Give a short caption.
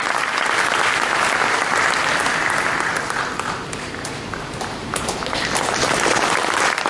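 Audience applauding.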